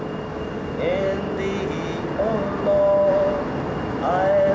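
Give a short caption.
A man's voice in short, drawn-out sung phrases, several notes held and gliding, over the steady noise of road traffic.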